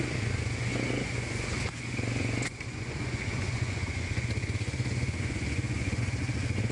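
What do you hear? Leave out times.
ATV engine running steadily under way.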